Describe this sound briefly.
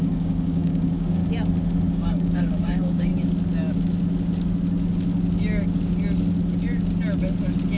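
Steady engine and road drone inside a Jeep's cabin at highway speed on a wet road, an even low hum with no change in pitch.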